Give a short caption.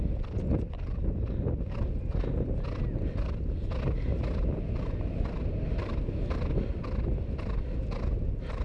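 Horse's hooves striking turf in a fast, steady rhythm, heard close up from the saddle during a cross-country ride.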